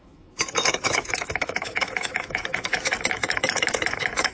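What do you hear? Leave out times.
Ice and glassware clinking: scattered sharp clinks and knocks.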